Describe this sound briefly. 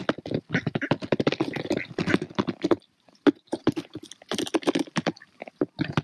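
Female mallard pecking seed off a plastic tote lid: fast runs of bill taps and clicks on the plastic, in bursts with brief pauses.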